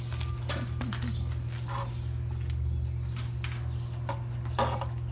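Small wood fire in a homemade wood stove crackling, with scattered faint ticks. A steady high whistle-like tone sounds for about a second a little past the middle.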